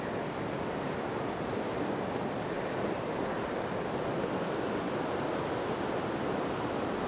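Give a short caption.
Steady rushing of running water, an even unbroken wash of sound.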